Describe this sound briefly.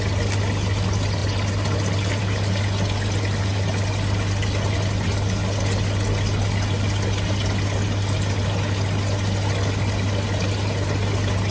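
Steady trickling, running-water noise with a low, steady hum beneath it.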